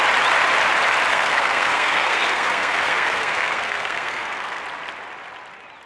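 Audience applause, a dense even clatter that fades steadily away to silence near the end.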